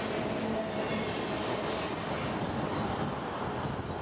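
Freight train of covered hopper cars rolling past close by: a steady rumble and clatter of steel wheels on the rails, easing a little near the end as the last car goes by.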